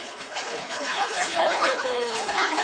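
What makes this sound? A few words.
children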